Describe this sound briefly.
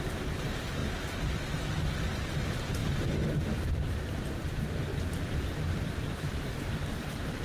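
Thunder rumbling over steady rain during a thunderstorm.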